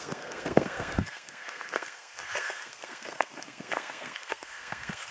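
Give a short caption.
Footsteps of a walker in boots on snow, a run of steady, regular steps.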